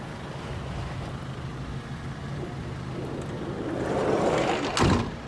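Steady low drone of a car heard from inside it; about four and a half seconds in, a swelling rush and then a single loud thud of a car door shutting.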